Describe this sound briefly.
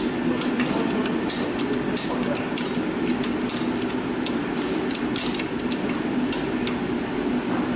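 An 11 mm wrench clicking and clinking on the turbo actuator's mounting bolts as they are undone.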